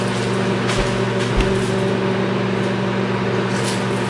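Steady electrical hum of a running kitchen appliance, with two faint low thumps about a second and one and a half seconds in.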